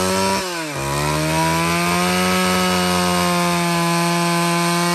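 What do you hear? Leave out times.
Stihl MS 381 two-stroke chainsaw ripping angico preto hardwood into boards, running steadily under load.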